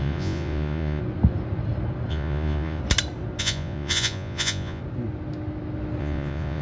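Manual chain block's brake ratchet and pawls clicking as its hand wheel is turned during reassembly: about eight sharp clicks in quick pairs in the middle, after a single dull knock about one and a half seconds in, over a steady low hum.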